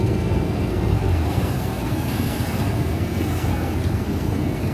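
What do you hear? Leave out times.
Fishing boat's engine running steadily.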